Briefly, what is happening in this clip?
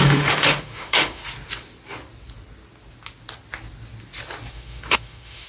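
Gloved hands handling and sorting electrical wires and a small adapter's barrel plug.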